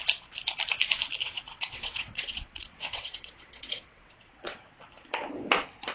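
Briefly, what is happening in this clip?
Plastic seasoning sachets crinkling and crackling as they are snipped open with scissors and squeezed out over a paper noodle cup, a dense run of rustle and small clicks.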